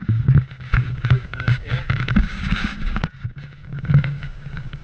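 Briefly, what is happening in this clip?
Irregular knocks, scuffs and clicks of an action camera being carried and handled through a rough granite passage, over a steady rushing noise on the microphone.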